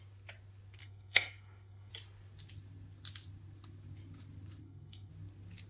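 Scissors snipping the hair of a short human-hair wig at the sideburn: about eight faint, separate snips, the loudest about one and a half seconds in.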